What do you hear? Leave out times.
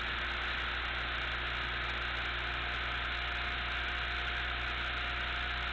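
Electric RC helicopter (Multiplex Funcopter) motor and rotor running steadily right beside the onboard camera's microphone, a loud constant drone with a steady hum and hiss.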